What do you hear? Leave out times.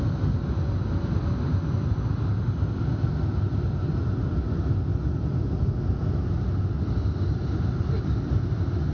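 Cabin noise inside an Avro RJ85 airliner on approach: a steady low rumble from its Lycoming LF507 turbofans and the airflow, with a faint high whine.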